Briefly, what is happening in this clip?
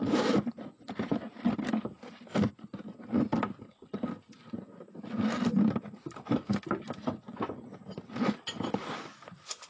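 Irregular scraping, rustling and knocking as a plastic jerrycan is handled and cord is threaded through holes to lash its cut flap shut, the can shifting against wooden boat planks.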